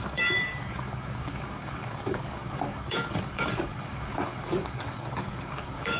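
A wooden spatula stirring shrimp in a simmering sauce, knocking against the frying pan several times; the sharpest knocks leave the pan ringing briefly. A low steady hum runs underneath.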